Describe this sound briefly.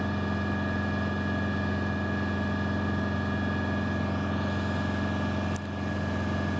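The 1985 Duplex ladder fire truck's eight-cylinder turbo diesel engine idling steadily.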